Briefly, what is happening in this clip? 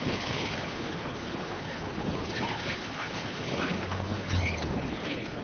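Wind buffeting the microphone over open-air river ambience.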